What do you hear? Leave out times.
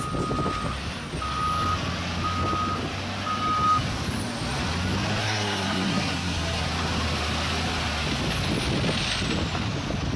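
Wheel loader's diesel engine working, its pitch rising and falling several times as the bucket is raised and dumped.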